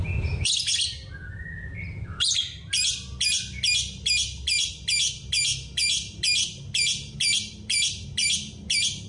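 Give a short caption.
A great reed warbler singing in short bursts of phrases over a steady high-pitched hum.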